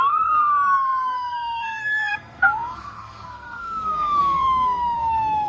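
Fire truck siren wailing, its pitch sliding slowly up and down, with a second siren tone crossing it at first. It cuts out briefly about halfway through and comes back with a sharp click.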